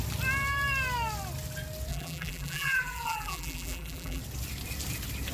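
Wet cat meowing twice in protest while being rinsed, two drawn-out meows that rise and then fall in pitch. Water from a hose sprayer hisses steadily over the fur underneath.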